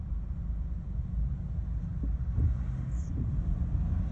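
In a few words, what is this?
car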